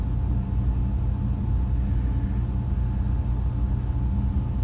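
A steady low hum with faint steady tones running through it. A faint, brief rise of higher sound comes near the end.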